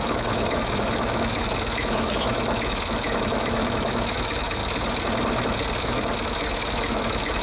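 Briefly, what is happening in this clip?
Farm tractor engine running steadily at low revs with a rhythmic knocking clatter.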